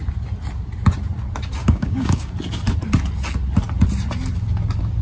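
Basketball dribbled on a concrete driveway: several sharp, unevenly spaced bounces, roughly one a second.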